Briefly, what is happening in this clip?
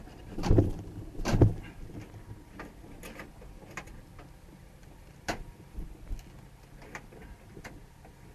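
Corrugated metal siding being pried at and struck with a hand tool.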